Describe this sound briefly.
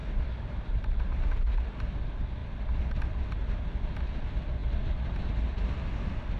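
Road bicycle riding at speed on rough, cracked asphalt: a steady rumble of tyre, road and wind noise with a light rattle.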